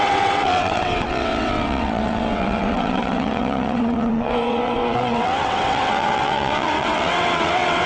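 Dwarf race car's motorcycle-derived engine running hard, heard from inside the car. The revs drop about a second in as the throttle comes off for a turn, hold lower through the middle, then climb back up from a little past halfway as the driver gets back on the power.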